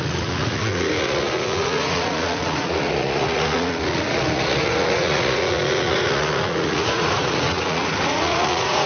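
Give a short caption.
Several demolition derby cars' engines revving up and down over and over, overlapping one another, as the cars drive and ram each other on a dirt track.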